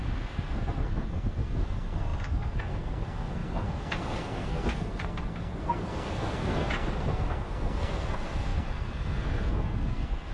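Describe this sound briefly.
Wind buffeting the microphone over the rush and splash of water along a sailboat's hull as it moves under sail.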